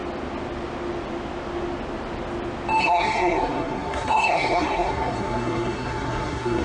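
A station door chime sounds twice, about a second and a half apart, each time a short multi-note tone. It signals that the train and platform screen doors are about to open. A steady hum from the stopped train and station runs underneath.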